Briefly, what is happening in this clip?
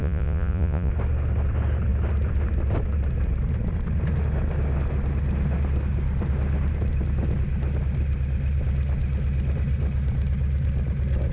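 Vehicle engine running steadily under constant wind and road noise while cruising.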